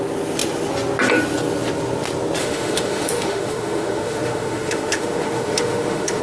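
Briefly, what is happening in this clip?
Scattered light metallic clinks and knocks as pistons on their connecting rods are handled and pulled out of a Honda R18 engine block.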